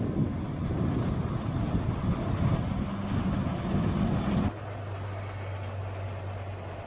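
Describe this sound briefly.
Tractor diesel engines running, with a forage wagon unloading chopped maize onto a silage clamp in the later part. The sound changes abruptly several times.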